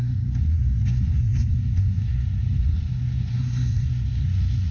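Generator engine running with a steady low drone, a few faint knocks over it.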